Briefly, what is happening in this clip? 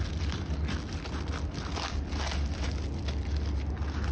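Plastic cling film crinkling and crackling as it is stretched over a bowl and pressed down by hand onto custard.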